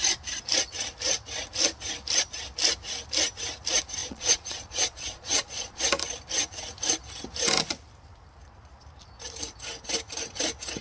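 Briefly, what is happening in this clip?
Bow saw cutting through a thick fallen branch in steady back-and-forth strokes.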